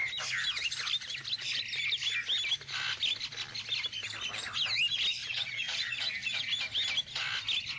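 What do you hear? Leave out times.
Javan mynas (jalak kebo) calling noisily: many harsh squawks and chattering notes overlapping, thinning out for a moment now and then. This is a lure recording, played to draw wild mynas in.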